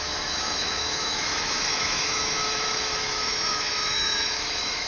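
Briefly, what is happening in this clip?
Radio-controlled helicopter hovering and flying, its motor and rotor making a steady high whine that wavers a little in pitch.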